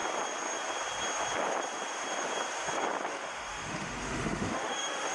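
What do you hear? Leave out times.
Rushing water and wind along the hull of a ship under way at speed, with gusts buffeting the microphone. A faint steady high whine runs underneath.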